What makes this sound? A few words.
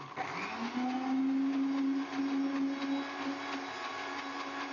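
blender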